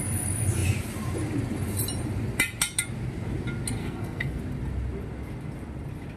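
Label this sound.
hand tool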